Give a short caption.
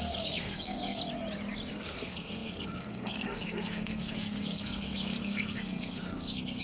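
A steady, high, rapidly pulsing insect trill.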